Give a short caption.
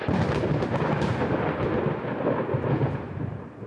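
A thunderclap breaks with a sharp crack.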